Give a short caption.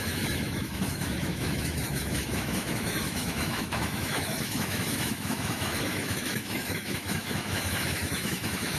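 Open-top gondola wagons of a freight train rolling past at speed close by: a loud, steady noise of wheels running on the rails.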